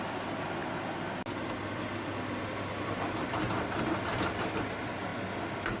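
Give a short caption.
Food frying in a wok and pasta boiling in a pot on a gas hob, a steady sizzling rush over a low hum.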